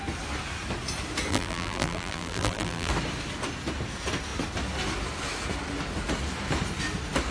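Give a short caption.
Freight train's covered hopper cars rolling past, a steady rumble with the wheels clicking over the rail joints again and again.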